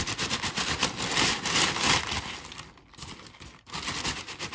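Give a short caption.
Paper wrapping crinkling and rustling as it is pulled off a potted orchid by hand. It comes in irregular bursts with a few short pauses.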